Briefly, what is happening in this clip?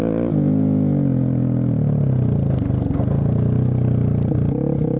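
Vehicle engine running under load on a rough dirt track.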